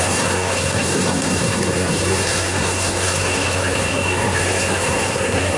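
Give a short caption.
Steady electric motor hum of an industrial paper-cutting guillotine running, a low drone with a few faint high whining tones over it.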